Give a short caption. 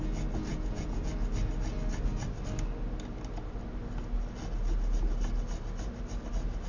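Fresh ginger root grated on a hand grater: a quick, even run of rasping strokes.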